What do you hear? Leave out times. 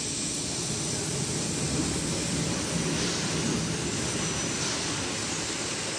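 Overhead crane travelling along its runway: a loud, steady rumble of drive motors and wheels with a thin high whine.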